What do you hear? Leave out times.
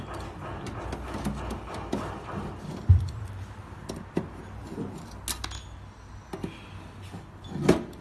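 Small metal clicks and taps of a screwdriver and screws being handled on a sheet-metal enclosure as its bottom-plate screws are taken out.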